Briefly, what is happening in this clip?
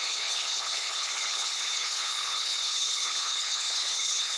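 Vertical band sawmill cutting lengthwise through a log as it is pushed along the blade: a steady, high rushing noise that does not let up.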